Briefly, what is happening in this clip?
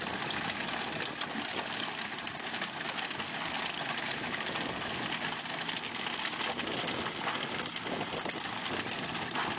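Fishing boat's engine running under a loud, steady wash of sea and wind noise, with many short knocks and clatters as fish are swung aboard on poles and hit the deck.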